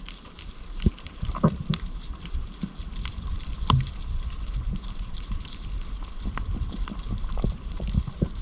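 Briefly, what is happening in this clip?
Underwater reef ambience: a steady dense crackle of tiny clicks over a low rumble.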